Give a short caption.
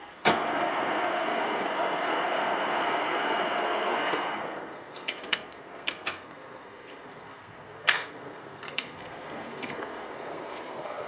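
Metal lathe running, its chuck spinning a steel shaft while a cutting tool works at a shoulder.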